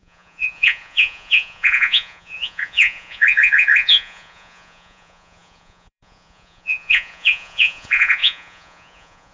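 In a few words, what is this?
bird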